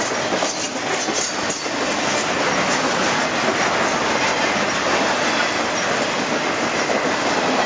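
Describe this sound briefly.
Nathan K5LLA five-chime air horn on a Norfolk Southern SD70M-2 locomotive.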